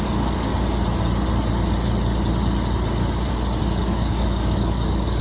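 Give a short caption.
Car interior sound in slow city traffic.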